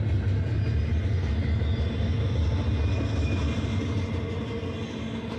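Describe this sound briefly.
Double-stack intermodal freight train cars rolling past on steel rails.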